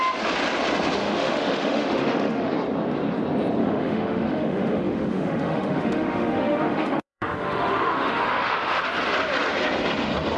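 Steady jet noise from Red Arrows BAE Hawk T1 jets, with Adour turbofan engines, flying past low in a display routine. The sound cuts out completely for a moment about seven seconds in.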